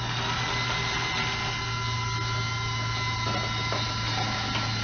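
Two Zemismart M027 battery curtain motors running along a curtain rod in opposite directions, opening to their set positions, with a steady electric-motor whine made of several tones.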